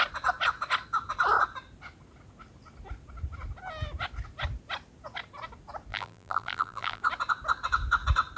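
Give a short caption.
Partridge calling in fast runs of clucking notes.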